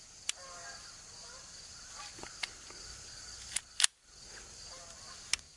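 A handful of sharp metallic clicks from a Smith & Wesson M&P 22 Compact pistol being handled just after reassembly, its slide and action clicking, the loudest about four seconds in.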